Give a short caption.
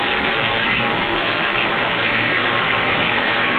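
Steady rush of wind and sea water.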